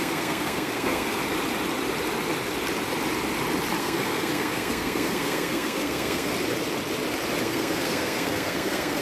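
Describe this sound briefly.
Fast-flowing mountain creek rushing over rocks in shallow whitewater riffles, a steady, unbroken rush of water.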